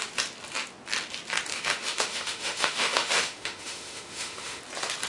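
Plastic wrapping film crinkling and tearing as it is pulled off a parcel by hand, in quick, uneven bursts of crackle.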